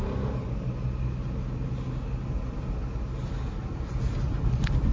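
Cabin noise of a Renault Kwid 1.0 three-cylinder car being driven: a steady low engine and road rumble, with a sharp click a little before the end.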